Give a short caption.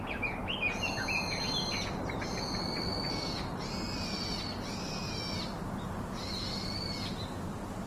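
Caged budgies and cockatiels calling.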